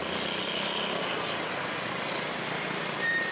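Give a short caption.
Hino 500 tractor unit hauling a container trailer.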